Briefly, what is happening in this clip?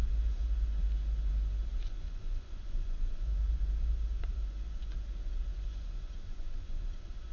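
Steady low rumble of a car on the move, with its road and engine noise heard from inside.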